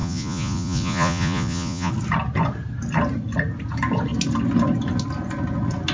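Thin stream of tap water running into a stainless steel sink, with a few light knocks about halfway through.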